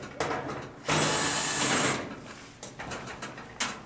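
Cordless drill-driver whirring for about a second as it drives a screw out of a clothes dryer's sheet-metal back panel. A few short clicks and rattles come before and after it.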